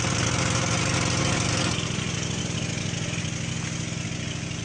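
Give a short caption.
Small engine-driven water pump running steadily while pumping out a pond.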